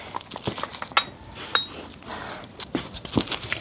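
Silica sand pouring out of the bottom outlet of a sandblasting pot onto a tarp, a low hiss broken by many light clicks and small metal clinks as the outlet is worked loose.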